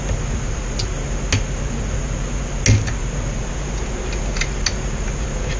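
Scattered light clicks and ticks of a small tool and plastic parts as a graphics card's fan connector is worked loose, with one louder click about two and a half seconds in.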